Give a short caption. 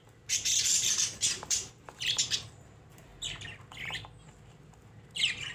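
Budgerigar chattering.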